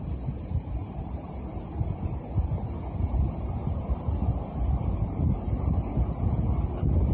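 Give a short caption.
A steady, high-pitched insect chorus with a fast pulsing shrill.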